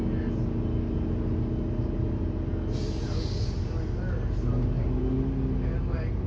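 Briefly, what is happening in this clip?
Inside an articulated city bus: a steady low drone of the running bus with a constant hum.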